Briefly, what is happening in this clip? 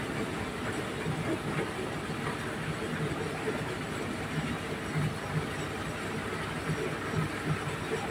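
Diesel-driven mobile corn sheller running steadily while shelling whole corn cobs: a dense, even mechanical rattle and hiss of the engine and threshing drum, with no pauses.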